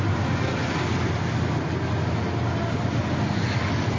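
Auto-rickshaw under way, heard from its passenger seat: a steady mix of engine and road noise, heaviest in the low range, with no letup.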